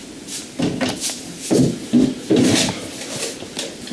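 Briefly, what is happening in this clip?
Irregular clunks, knocks and footsteps of a person moving about a kitchen and handling doors, over quiet room tone.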